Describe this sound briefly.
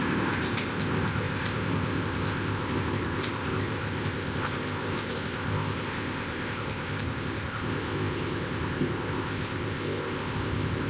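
A steady low mechanical hum, like a running fan, fills the room.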